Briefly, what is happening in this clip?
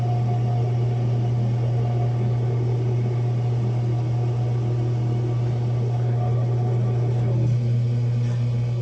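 Electric potter's wheel running steadily: a continuous low motor hum with fainter steady tones above it.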